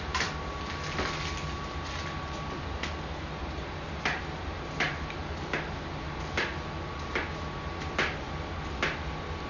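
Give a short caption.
Kitchen knife slicing through hot dogs onto a plastic cutting board.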